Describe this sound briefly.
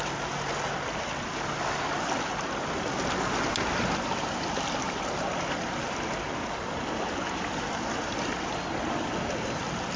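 Steady wash of water and wind as a large Ro-Ro passenger ferry passes close by, its bow wave and wake breaking along the hull, with wind rumbling on the microphone.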